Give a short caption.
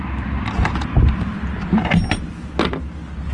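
Damp-swollen wooden nesting-box parts creaking and knocking as they are worked by hand, with irregular sharp clicks and some rustling.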